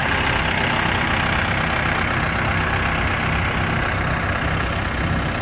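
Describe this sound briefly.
1994 Toyota Dyna 250 fire truck's 14B 3.7-litre diesel engine running steadily.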